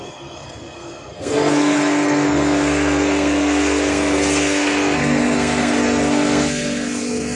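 Automatic wheelie-bin washing machine starting its wash cycle about one and a half seconds in: a sudden loud hiss of water jets spraying the bin, over a steady pump motor hum. The hiss eases slightly near the end.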